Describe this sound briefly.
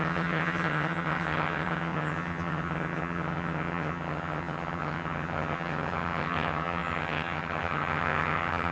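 Diesel locomotives of an intermodal freight train running at a distance.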